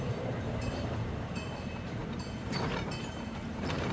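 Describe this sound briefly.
Park miniature train running along its track, heard from an open passenger car: a steady rumble of the wheels on the rails, with occasional clacks.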